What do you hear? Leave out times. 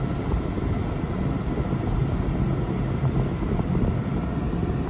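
Steady road and engine noise heard from inside a Cadillac's cabin while driving: a low, even rumble of tyres and engine.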